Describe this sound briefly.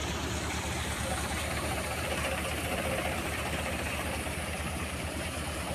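Multicrop thresher running steadily, driven by a Massey Ferguson 245 tractor's diesel engine, while dried guar plants are fed into it; an even engine hum under a dense threshing rush, with no let-up.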